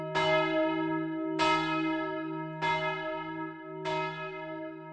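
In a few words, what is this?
church bell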